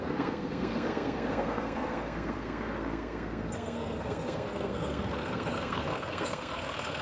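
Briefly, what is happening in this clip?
Firefighting helicopter carrying a slung water bucket.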